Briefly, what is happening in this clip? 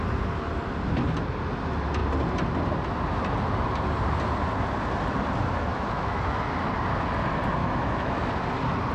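Steady road traffic passing close by, mostly tyre noise.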